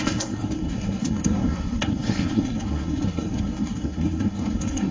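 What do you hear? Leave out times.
Wood fire burning in a small metal tent stove, with faint crackling and ticking.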